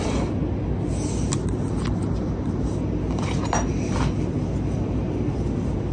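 A metal fork clinks once, sharply, against a ceramic bowl about two-thirds of the way through, with a few faint taps before it, over a steady low room hum.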